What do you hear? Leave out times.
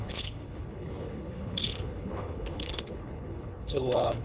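Hand ratchet clicking in short bursts, about five in all, as a socket runs the castle nut down onto the stud of a new outer tie rod end, tightened by hand without a torque wrench.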